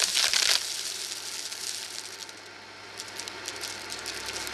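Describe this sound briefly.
A Shark DuoClean Lift-Away vacuum runs with a steady hum over carpet. Over the hum come repeated spells of crunching and rattling, with a few sharp clicks, as it sucks up scattered dry granules.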